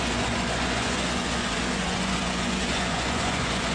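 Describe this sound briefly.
Animal-feed pellet mill running steadily, a loud continuous machine hum and rumble.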